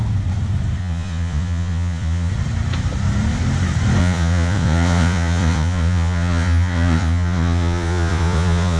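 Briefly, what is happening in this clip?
ATV engines: one runs steadily at idle while another revs up and down over and over as it churns through a muddy water crossing.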